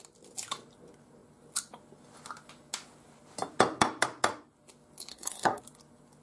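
Eggshells tapped and cracked open by hand, two eggs in turn, over a china plate: short bursts of sharp taps and clicks, with a quick run of several taps near the middle.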